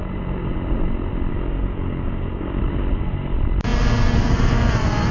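Quadcopter drone's propellers and motors humming steadily, heard from the camera on board. About 4 s in the sound cuts to a brighter tone whose pitch wavers up and down.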